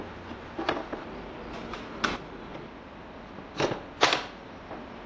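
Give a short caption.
Steel parts being handled and set against each other, making a string of sharp, irregular metallic knocks and clicks over a steady low hiss.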